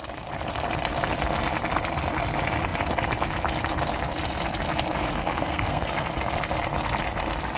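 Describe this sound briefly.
A pan of young hairtail braising with sweet potato stems and green onion in red pepper sauce, simmering and sizzling with a dense crackle of bubbles.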